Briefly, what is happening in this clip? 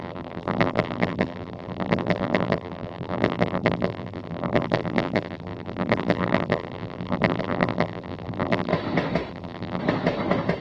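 Mumbai local electric multiple-unit train running past.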